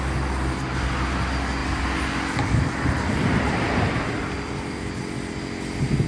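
Compressed-air spray gun hissing as wood finish is sprayed, over a steady low hum; the hiss swells in the middle and eases off about four seconds in.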